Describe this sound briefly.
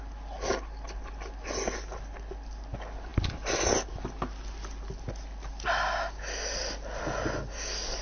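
Close-up wet eating sounds from someone eating braised sheep's head meat: chewing and sucking, with sharp breaths through the nose.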